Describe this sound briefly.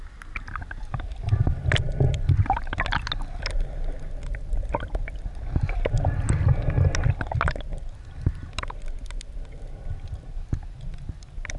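Underwater sound through a GoPro Hero3's waterproof housing.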